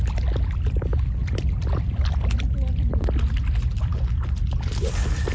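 Steady low rumble of wind and shallow seawater at the shoreline, with scattered small splashes and clicks.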